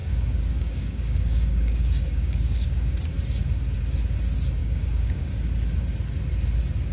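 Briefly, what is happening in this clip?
A bundle of conifer needles wet with paint, swept across paper in many short strokes at an uneven pace, over a steady low hum.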